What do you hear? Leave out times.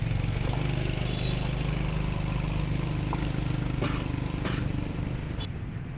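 A motor vehicle passing nearby.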